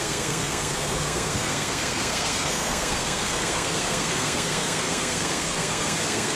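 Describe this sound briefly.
Small creek waterfall pouring over layered rock ledges, heard close up.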